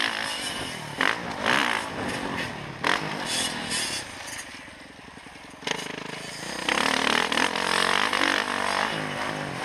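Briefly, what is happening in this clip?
Dirt bike engine revving up and falling back again and again as the rider accelerates and backs off along a rough trail. Wind noise rushes and thumps on the body-mounted camera's microphone.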